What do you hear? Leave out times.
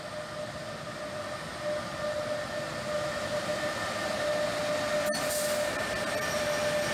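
DB Cargo E.483 electric freight locomotive approaching and passing with a train of closed freight wagons.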